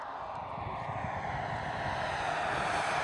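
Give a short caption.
Wren 54 model gas-turbine jet engine at full power on a low fly-by.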